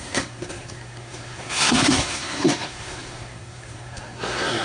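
Cardboard shipping box and its packing being handled and opened: a small click, then a loud scraping rustle about two seconds in with a knock just after, and a softer rustle near the end.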